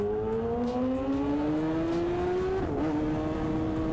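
Kawasaki ZX-6R 636 inline-four engine pulling with steadily rising revs as the motorcycle accelerates. About three seconds in, the pitch falters briefly, then holds steady.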